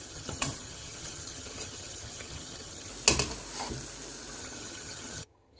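Spinach pakoras deep-frying in hot oil: a steady sizzling hiss, with a few metal clinks of a slotted spoon against the pan, the loudest about three seconds in. The sizzle cuts off suddenly near the end.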